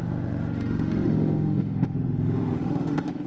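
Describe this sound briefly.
An engine running steadily at a constant speed, with a few sharp clicks over it.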